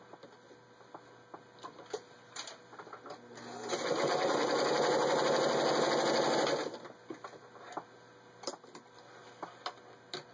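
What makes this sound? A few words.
sewing machine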